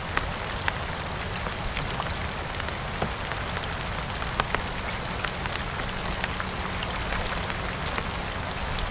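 Rain falling on open water: a steady hiss dotted with many small, sharp drop ticks.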